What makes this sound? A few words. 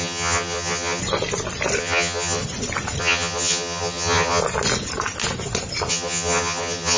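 boiling pot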